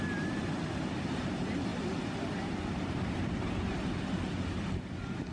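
Wind buffeting the microphone over the steady wash of small waves breaking on the beach.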